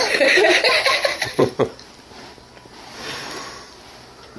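A young child laughing and giggling in short, choppy bursts for about two seconds, then only faint breathing.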